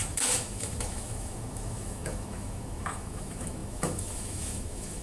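A few short, sharp plastic clicks and knocks as an electrosurgical pencil's plug is handled and pushed into the socket on the front panel of an electrosurgical unit. The loudest click comes just under half a second in, with fainter ones scattered after.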